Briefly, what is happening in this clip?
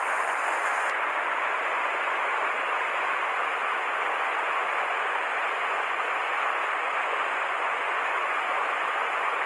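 Small mountain stream flowing over granite boulders and through shallow riffles, a steady, even rush of water.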